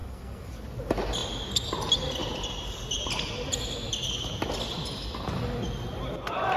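Doubles tennis rally on an indoor hard court: racket strikes on the ball every second or so, with sneakers squeaking as the players move. A voice starts near the end.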